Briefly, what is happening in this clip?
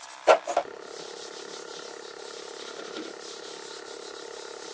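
A cloth pad rubbing Danish oil into a wooden corner joint, a steady soft rubbing.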